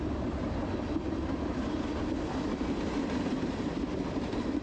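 Freight cars of a CSX mixed freight train rolling past: loaded centerbeam flatcars and then tank cars, with a steady rumble and clatter of steel wheels on the rails.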